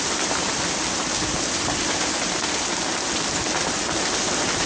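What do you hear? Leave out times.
Squall rain and wind: a steady hiss of rain with many small pattering ticks.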